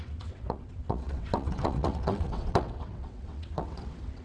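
Chalk on a blackboard: a string of irregular short taps and scrapes as lines are drawn, over a steady low room hum.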